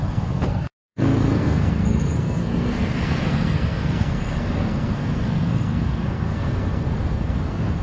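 Street traffic noise with a steady low drone of motorcycle and tricycle engines running nearby. The sound cuts out completely for a moment about half a second in.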